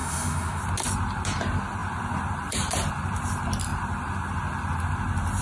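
A small knife carving a dry, brittle bar of soap, with about five sharp cracks as chips snap off, two of them close together near the middle. A steady low hum runs underneath.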